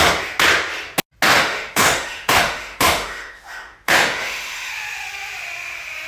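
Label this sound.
bangs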